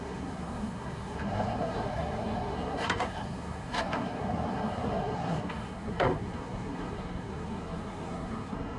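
Forestry excavator's diesel engine and hydraulics running steadily while the TreeKing processor head works, with a few sharp knocks about two and a half and three and a half seconds in and a louder one about five and a half seconds in.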